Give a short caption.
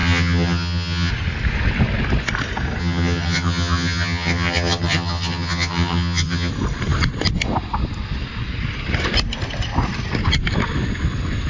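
Wind buffeting the microphone over a steady rumble of mountain bike tyres rolling on dirt singletrack, with frequent sharp clicks and rattles from the bike over bumps.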